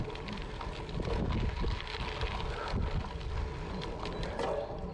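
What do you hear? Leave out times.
Wind buffeting the microphone of a camera on a gravel bike under way. Under it are tyre noise and frequent small knocks and rattles from riding over gravel.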